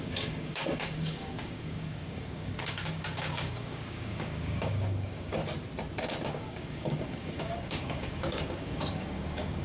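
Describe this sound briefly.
Irregular light clicks and taps of pliers working on the plastic control knobs and metal front panel of a Xenon Pro-XA 1240F power amplifier as the knobs are pried off, over a low steady hum.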